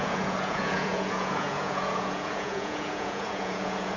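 A steady machine hum in two low tones over the general din of a railway station's underground passage.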